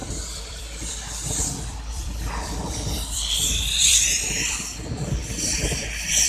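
Mobile crane's diesel engine running steadily, with a louder high-pitched scraping noise swelling about four seconds in and again near the end.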